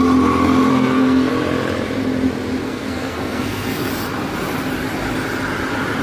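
Road traffic going by: a passing motorcycle's engine fades away over the first couple of seconds, then a steady hum of cars driving past.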